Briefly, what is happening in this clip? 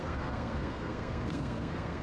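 Steady road-traffic noise, an even low rumble.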